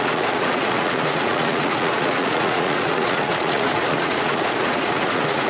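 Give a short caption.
Carbon monoxide alarm beeping.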